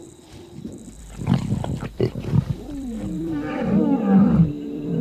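Male lion roaring: a series of repeated calls, each rising then falling in pitch. It starts about halfway through and grows louder toward the end.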